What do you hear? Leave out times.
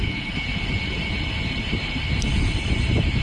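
Wind buffeting the microphone of a riding road cyclist, with road and tyre noise beneath.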